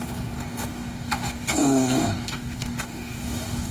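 Scattered light clicks and ticks over a steady low hum, with a short murmured voice sound about two seconds in.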